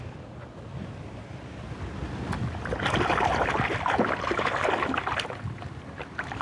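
A hand splashing and churning foamy water while pushing a toy car through it, starting about two and a half seconds in after a faint quiet stretch, with a short lull near the end.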